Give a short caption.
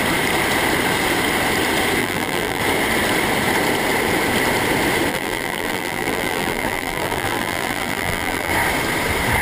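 Stream water rushing steadily over rock ledges and small cascades.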